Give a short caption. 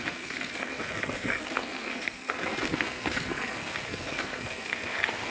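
Mountain bike riding fast along a rough dirt singletrack: knobby tyres rolling over dirt, roots and stones, and the bike rattling and knocking over the bumps.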